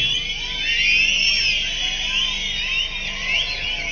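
An audience whistling together: many overlapping high whistles sliding up and down in pitch at once.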